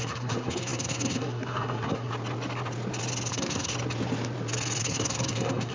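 Felt-tip marker scratching on the paper of a colouring booklet in repeated back-and-forth colouring strokes, coming in bursts of up to about a second with short pauses between.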